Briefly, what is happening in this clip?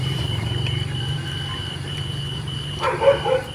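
Night ambience.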